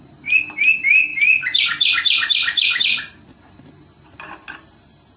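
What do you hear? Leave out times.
Kutilang emas (black-crested bulbul) singing.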